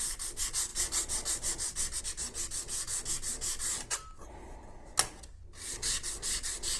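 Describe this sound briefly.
A steel card scraper rubbed flat, back and forth, on a diamond sharpening stone.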